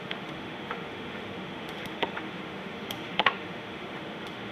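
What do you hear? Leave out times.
A metal spoon clinking against a ceramic bowl several times as cauliflower florets are turned in a thick batter.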